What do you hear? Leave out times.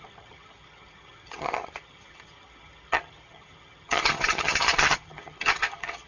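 Tarot deck shuffled by hand: cards clicking and slapping against each other.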